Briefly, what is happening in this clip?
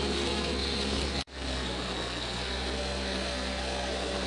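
Motorboat engine running steadily at speed, mixed with a loud rush of wind and water noise.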